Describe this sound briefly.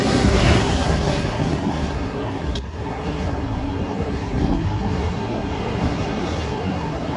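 JR Freight EF210 electric locomotive and a train of empty container flatcars with a Yo 8000 brake van passing close by.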